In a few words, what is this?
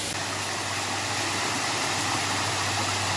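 river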